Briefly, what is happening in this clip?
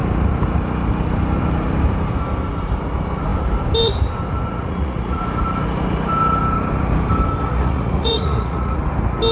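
Hero Splendor single-cylinder motorcycle running while riding, with steady engine and road rumble.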